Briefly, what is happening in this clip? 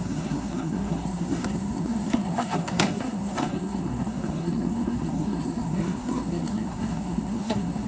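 JCB backhoe loader's diesel engine running steadily as the backhoe digs.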